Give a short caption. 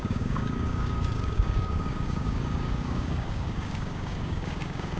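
A motor vehicle's engine running steadily as it travels along the road.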